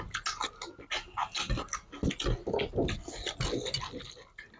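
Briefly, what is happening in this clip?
Close-up chewing and lip-smacking of people eating rice and mutton curry with their hands: an irregular run of wet smacks and clicks.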